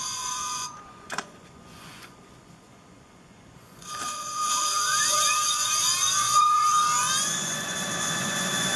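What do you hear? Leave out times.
Direct-drive brushless hub motor (48V/52V 1000W) in a 20-inch rear wheel, spinning freely under throttle.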